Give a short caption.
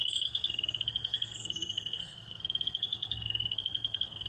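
Spring peepers calling from a flooded woodland pool.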